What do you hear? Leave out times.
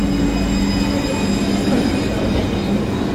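Alstom Citadis low-floor tram moving slowly past the platform: a steady electric traction hum in two low tones over wheel-on-rail rumble, with a faint thin high squeal from the wheels.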